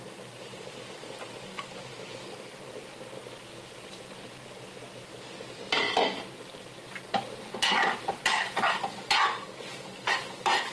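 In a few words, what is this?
spoon stirring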